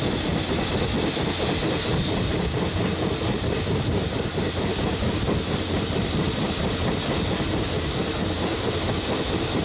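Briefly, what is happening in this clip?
Passenger coaches of a moving train running along the track: a steady rumble of wheels on rails, heard from an open carriage window.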